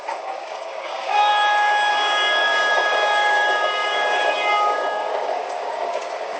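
MTH Protosound-3 O-gauge model streetcar running on track, with a steady rolling rumble throughout. About a second in, its onboard sound system sounds a steady multi-tone horn for about three and a half seconds.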